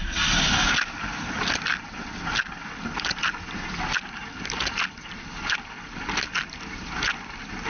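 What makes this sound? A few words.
dishwasher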